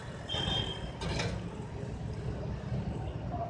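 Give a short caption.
Busy street ambience: a steady traffic rumble with background voices, and a couple of short high beeps.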